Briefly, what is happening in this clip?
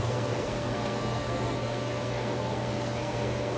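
A steady machine-like hum under an even hiss, holding a low drone and a couple of fixed higher tones, without any change in level.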